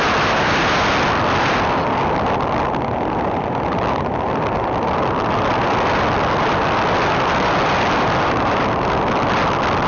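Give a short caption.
Steady loud rush of airflow and motor/propeller noise heard on a camera mounted on an aircraft in flight.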